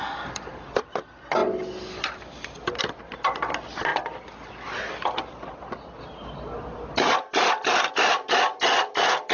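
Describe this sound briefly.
Hand ratchet tightening the spring-loaded exhaust-pipe-to-manifold flange bolts. First there are irregular tool clicks and scraping.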